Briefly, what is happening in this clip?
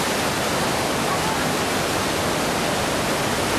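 The Niagara River rapids rush in a loud, steady wash of water noise.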